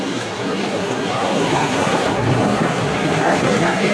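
Street traffic noise with a car driving past close by, growing louder over the second half, under indistinct voices.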